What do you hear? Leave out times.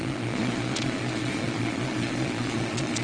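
Steady low mechanical hum, with faint clicks and small water splashes now and then.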